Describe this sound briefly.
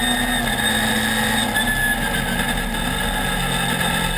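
Off-road race buggy's engine running at steady high revs under way on a dirt road, its pitch shifting slightly a few times, over a constant rush of noise.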